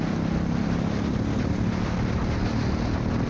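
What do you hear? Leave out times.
Go-kart engine running flat out, heard from the driver's seat, its note wavering slightly up and down as the kart goes through corners, over a steady rush of wind and track noise.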